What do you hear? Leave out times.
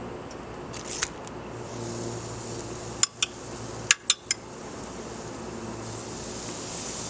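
Metal tongs clicking and clinking against gas grill grates as raw marinated chicken breasts are laid on one by one.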